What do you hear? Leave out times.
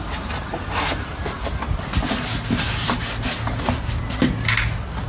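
A rag rubbing and wiping out the inside of a plastic car air filter box, with a few light knocks of the plastic airbox lid being handled.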